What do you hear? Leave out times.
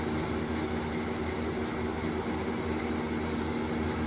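Scotchman SH-1016 10″ x 16″ manual swing-head band saw switched on and running.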